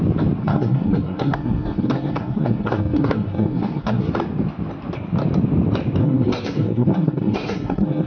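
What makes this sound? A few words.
hand tools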